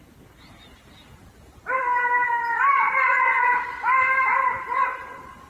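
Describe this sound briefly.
Hunting dogs baying in the woods, typical of hounds giving voice on a hare's trail.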